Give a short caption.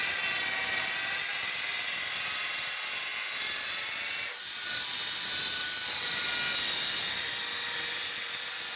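Handheld circular saw running under load as it rips along a line through a plywood sheet, a steady whine with a wavering pitch.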